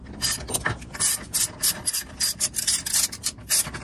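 Socket ratchet clicking in short runs, one after another, as it turns a clutch puller bolt that draws the clutch gear and plate off the engine shaft.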